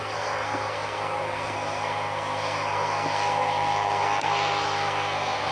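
ÖBB class 2050 diesel-electric locomotive running light along the track, heard as a steady low engine drone with a whine over it. A few faint clicks come through, the sharpest about four seconds in.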